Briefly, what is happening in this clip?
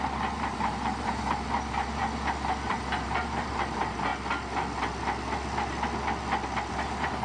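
Diesel engine of a Shantui DH17C2 bulldozer running while it works, a steady fast throb.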